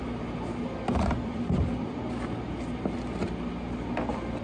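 Steady low hum with two loud knocks a little over half a second in, about half a second apart, followed by a few lighter clicks and taps.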